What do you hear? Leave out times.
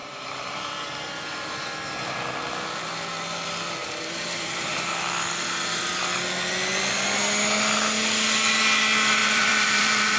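Raptor 90 radio-controlled helicopter's two-stroke glow engine and rotor spooling up.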